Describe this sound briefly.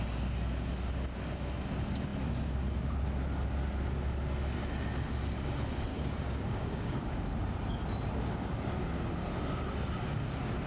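Diesel locomotive engine running with a steady low rumble as the locomotive creeps forward at shunting speed, hauling a train of container flatcars.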